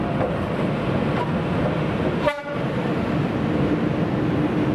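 Škoda-built ChS7 two-section DC electric locomotive and its passenger coaches passing close by, with steady wheel-on-rail running noise. About two seconds in there is one brief sharp sound.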